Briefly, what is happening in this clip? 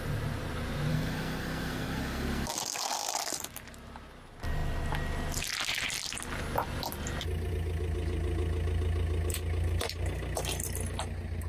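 A car's tyres crushing small objects over a low, steady engine rumble. There is a loud crunching, squelching burst as a pile of small yellow liquid-filled balls is squashed.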